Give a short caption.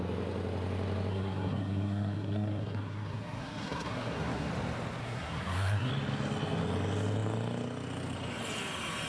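Scania R500 V8 diesel truck with an open exhaust pipe, running under way as it drives up and passes, a deep, loud engine note.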